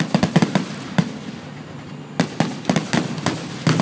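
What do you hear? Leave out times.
Aerial fireworks shells bursting in a rapid barrage, many sharp bangs close together.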